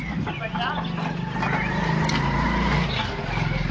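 Old stationary diesel engine with a heavy flywheel being hand-cranked, turning over with a low, steady drone that grows louder over the first three seconds as it spins up.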